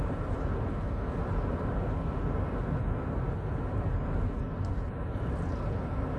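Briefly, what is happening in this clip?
Steady road noise heard from inside a moving car at highway speed: an even low rumble of tyres and engine.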